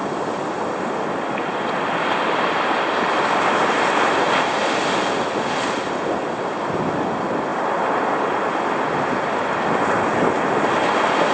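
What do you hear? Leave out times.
Heavy storm surf breaking and washing up the sand at the water's edge.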